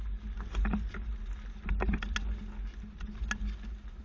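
Bike and Swagman XC2 hitch-mounted platform bike rack rattling with irregular clicks and knocks as the vehicle twists over alternating speed bumps, over a low, steady vehicle rumble.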